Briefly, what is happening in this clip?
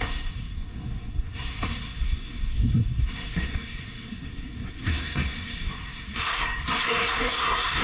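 Hissing and sizzling from a hot iron griddle over a wood fire, along with batter being stirred in a pot.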